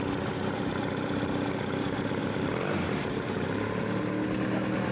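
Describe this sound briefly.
1965 Triumph Tiger 100SC's 500cc parallel-twin engine running steadily at idle.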